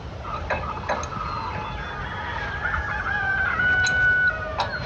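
Rooster crowing: one long drawn-out crow that ends on a held note. A few sharp metallic clicks come before it and one near its end.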